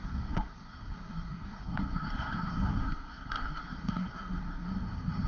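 Water lapping against a floating dock, with one sharp click about half a second in and two softer clicks later.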